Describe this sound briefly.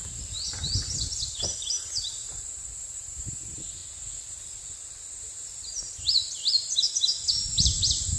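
Rural creekside summer ambience: a steady high-pitched insect drone.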